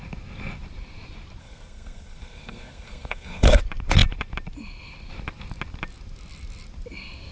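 Two loud knocks about half a second apart, a little over three seconds in, over a low background of faint scattered ticks. The knocks fit a gloved hand bumping the chest-mounted camera.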